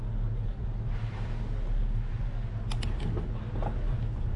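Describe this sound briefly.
A bicycle rolling along a paved street, heard from a bike-mounted action camera: a steady low rumble.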